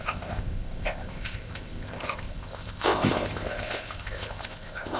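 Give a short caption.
Shallow pond water splashing and sloshing as a wader's hands and thrashing carp churn the surface, with many sharp splashes over a steady slosh.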